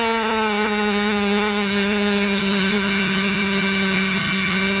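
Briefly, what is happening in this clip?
Racing sport motorcycle engine heard on board at speed.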